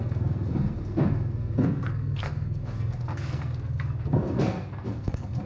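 A heavy carved hardwood sofa pushed along on a wheeled dolly: scattered knocks and scrapes of wood and wheels, over a steady low hum, with brief voices.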